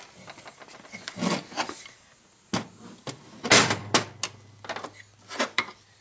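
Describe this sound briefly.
Hammer blows on a brass punch, driving a bearing race down onto the shaft of a Harley-Davidson 4-speed transmission case. A few faint clicks of handling come first.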